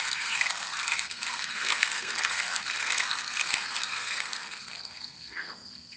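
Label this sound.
coffee grinder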